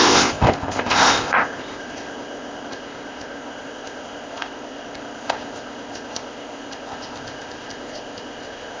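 Hands handling a Mitsubishi CRT television set: rubbing and knocking against its plastic cabinet for a second or so, ending in a sharp click about a second in. After that come faint scattered ticks over a faint steady high tone.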